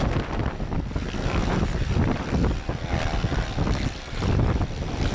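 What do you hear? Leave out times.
Storm wind buffeting the microphone over the distant drone of many dirt bike engines racing on the sand.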